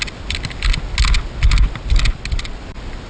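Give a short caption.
Scattered clicks, scrapes and light clinks of a trad climber moving on rock: carabiners and gear racked on the harness knocking together, and hands and shoes scuffing the rock, picked up close by a body-worn camera.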